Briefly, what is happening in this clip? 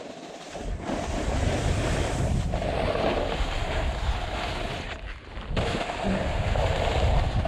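Wind rushing over a body-mounted action camera's microphone while a snowboard slides and scrapes over slushy spring snow at speed.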